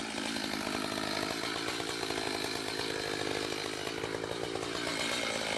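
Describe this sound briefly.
Echo CS-590 Timber Wolf two-stroke chainsaw cutting through a white oak log at full throttle. The engine pitch dips and recovers again and again as the chain bites into the wood.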